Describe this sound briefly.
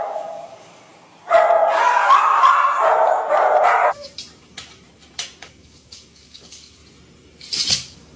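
Dogs.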